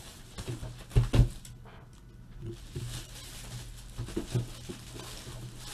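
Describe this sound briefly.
Handling noises: a few dull knocks and bumps as a Panini Flawless briefcase-style card box is moved about on a table.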